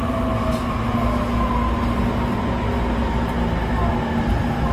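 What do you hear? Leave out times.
Interior running noise of a JR E531-series electric train braking to a stop. The traction motors whine in several tones that fall steadily in pitch as the train slows from about 60 km/h to a standstill, over a steady rumble of wheels on rail.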